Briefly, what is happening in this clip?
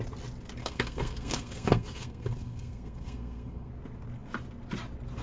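Trading-card packaging being handled and torn open: scattered short tears, rustles and light taps over a steady low hum.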